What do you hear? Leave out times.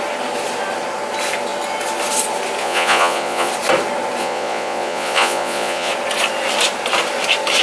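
A chef's knife cutting through a stack of flatbread wraps on a wooden chopping board, with scattered taps of the blade against the board.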